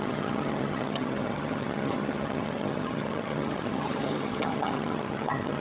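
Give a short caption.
Pancake batter cooking in a pan on a stove burner: a steady sizzle and hiss.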